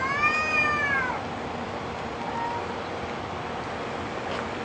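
Cat giving a long drawn-out meow that rises and falls in pitch over about a second and a half, then a short, fainter call about two and a half seconds in: one of two cats calling back and forth to each other.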